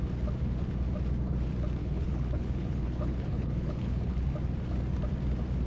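Steady drone of a lorry's diesel engine at motorway speed heard inside the cab, with tyre noise from the wet road.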